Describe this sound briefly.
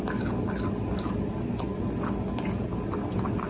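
Cat eating from its bowl: a steady run of small, irregular chewing clicks and crunches.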